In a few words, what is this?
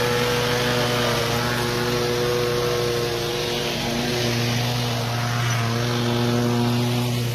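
riding mower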